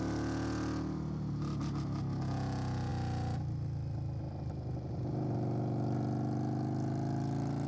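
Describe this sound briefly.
Indian Scout Bobber's V-twin engine running through a Hacker Custom Mayhem aftermarket exhaust while riding, its note climbing under throttle and dropping back several times.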